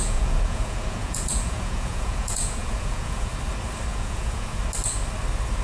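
Computer mouse button clicks, about five short sharp clicks: one at the start, a quick pair about one and a half seconds in, then one near the middle and one near the end, over a faint steady low hum.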